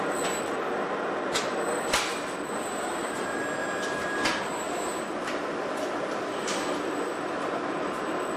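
Car assembly-line machinery noise: a steady mechanical din broken by a handful of sharp metallic clanks and clicks, with a brief high tone near the middle.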